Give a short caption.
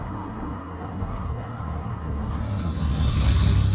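Race convoy vehicles, team cars and a police motorcycle, driving past one after another over steady road and wind noise.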